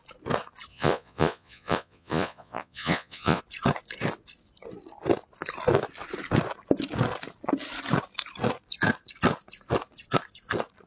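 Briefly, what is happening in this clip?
Shaved ice crunching between the teeth as it is bitten and chewed, spoonful after spoonful.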